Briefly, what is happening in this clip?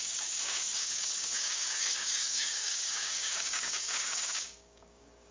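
A rag wiping over an AR-15 rifle, a scratchy rubbing.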